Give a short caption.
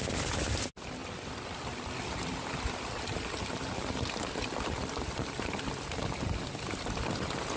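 Heavy rain falling on a road and roadside vegetation, a dense, steady patter.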